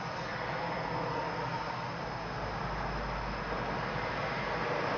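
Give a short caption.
Distant urban traffic.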